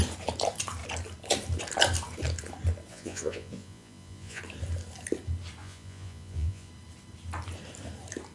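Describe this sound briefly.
Pit bull licking and chewing raw meat scraps close to a microphone, with wet smacking and licking sounds and quieter spells in between.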